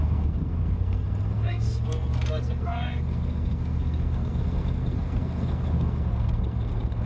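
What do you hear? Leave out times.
A 1964 Corvette's 327 cubic-inch V8 with Powerglide automatic, heard from the driver's seat while the car is driving.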